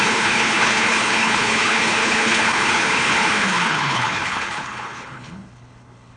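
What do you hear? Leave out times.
Countertop food processor grinding biscuits into crumbs.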